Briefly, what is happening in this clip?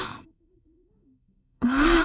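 A woman's voice letting out breathy sighs.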